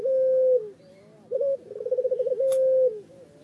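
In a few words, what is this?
dove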